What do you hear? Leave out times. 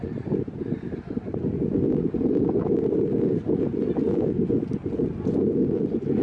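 Wind blowing across the camera microphone.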